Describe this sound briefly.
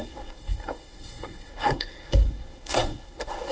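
Cardboard trading-card boxes being handled and opened: scattered taps, knocks and clicks.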